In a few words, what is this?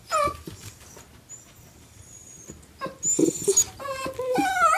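dog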